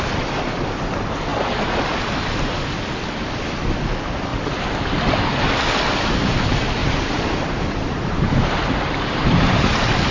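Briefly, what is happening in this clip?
Small ocean waves breaking and washing up a sandy beach.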